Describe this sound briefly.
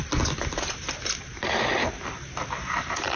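A loose paper planner page being handled, lifted and set down: scattered light taps and paper rustles.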